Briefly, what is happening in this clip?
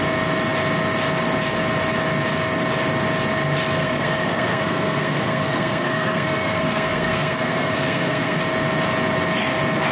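A machine running steadily, with a constant hum and several fixed whining tones, and a few faint clicks or taps scattered through it.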